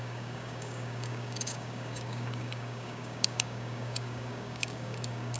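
Scattered small plastic clicks and ticks as fingers press and pry at the opened Logitech G500s mouse's plastic housing. A sharp pair of clicks comes about three seconds in, over a steady low hum.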